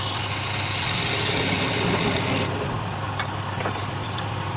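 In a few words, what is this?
wood lathe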